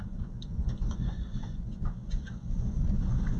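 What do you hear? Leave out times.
Light clicks and taps of cables and connectors being handled inside a desktop computer case, over a steady low hum.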